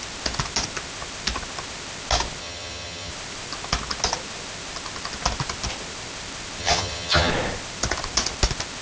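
Typing on a computer keyboard: irregular, scattered keystrokes, with a few sharper, louder key presses.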